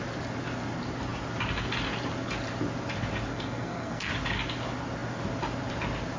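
Corgi puppy eating food from a ceramic bowl: faint, irregular small clicks and crunches of food and teeth against the bowl, with one sharper click about three and a half seconds in.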